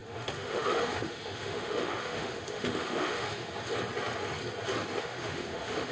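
Pasta roller machine running steadily as a sheet of semolina dough is fed through its rollers and pressed thin.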